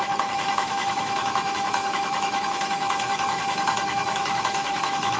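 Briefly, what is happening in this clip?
Stepper motor of a 1960s Elliott air nautical miles indicator stepping rapidly to drive its drum counter at the rate set by a −20 V input: a steady, fast mechanical whir with a constant hum.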